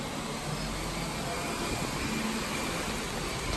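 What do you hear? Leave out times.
Steady low rumble of an elevated LRT station and its rail surroundings.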